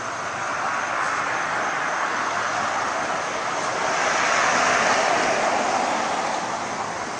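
Outdoor background rush, a steady noise that swells to a peak about four seconds in and then fades; the owl makes no call.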